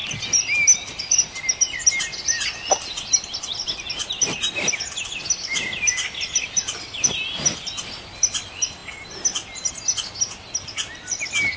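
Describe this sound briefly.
Many small birds chirping and calling together in a busy, continuous chorus of short chirps, with a few sharper calls standing out.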